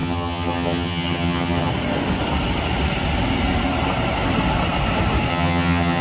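A Sydney Trains double-deck electric train running along the platform, with a steady low rumble of its wheels on the rails.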